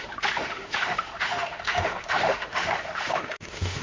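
Cooking oil pouring from a plastic jerrycan into a large wok, splashing and gurgling in uneven spurts. It stops abruptly near the end.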